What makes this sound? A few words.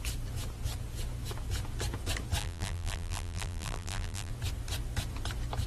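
shoe buffing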